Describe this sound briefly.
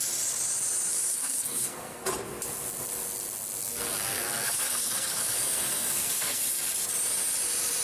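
1000 W fiber laser tube cutter cutting 3.5 mm carbon steel tube: a loud, high hiss of the cutting and gas jet, in long stretches broken by several brief pauses.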